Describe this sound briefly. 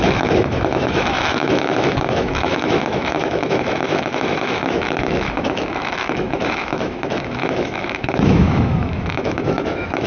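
Aerial fireworks display: rapid, dense crackling of bursting stars.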